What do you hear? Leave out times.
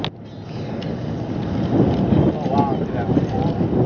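Wind buffeting the microphone and sea water sloshing aboard a whale-watching boat, with faint people's voices in the background. The sound jumps abruptly several times at edits, and in one stretch a steady low engine-like hum joins in.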